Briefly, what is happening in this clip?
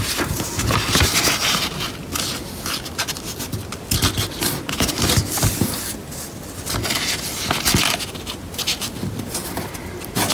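Sheet of origami paper being handled and folded by hand: faint, irregular rustling and crinkling, broken by short sharp crackles as creases are pressed.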